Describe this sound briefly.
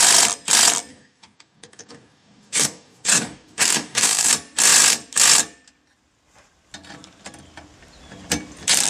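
Cordless drill/driver running down the nuts on a tractor rake's tine bolts.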